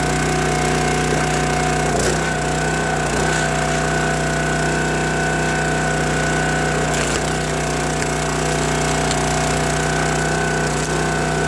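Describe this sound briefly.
County Line log splitter's small gas engine running steadily while its hydraulic ram splits red oak and maple rounds.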